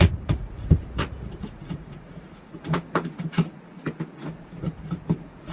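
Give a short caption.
Irregular sharp knocks and taps from hand work on the floor during flooring installation.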